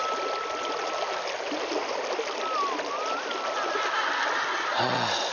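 A person whistling two long notes, the second dipping in pitch and rising back before holding steady, over the steady rush of river water flowing around waders.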